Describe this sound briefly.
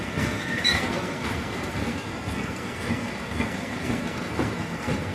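Intermodal container freight wagons rolling past at speed.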